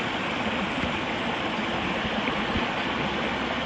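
Steady rush of stream water pouring over rocks at a waterfall, an even noise with no breaks.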